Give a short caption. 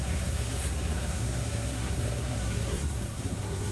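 Tractor engine running steadily while towing a loaded trailer, heard from the trailer.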